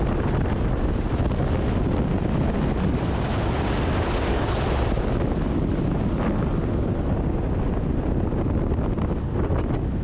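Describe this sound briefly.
Strong wind buffeting the microphone: a loud, steady rush.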